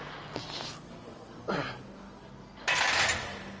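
A man straining through the last reps of a barbell overhead press: short grunts, then a loud, hissing breath about three seconds in.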